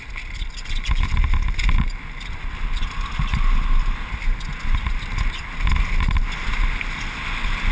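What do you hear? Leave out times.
Wind buffeting the action camera's microphone over the rumble of a downhill mountain bike's tyres on a dirt and grass trail, with frequent knocks from bumps through the frame and suspension.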